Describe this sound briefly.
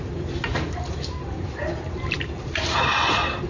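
Soup being ladled from a pot into a bowl: faint clicks and drips of liquid.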